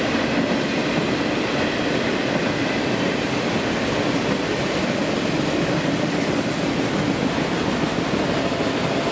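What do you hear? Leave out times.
CSX freight train's cars rolling past: a steady, unbroken rumble of steel wheels on the rails.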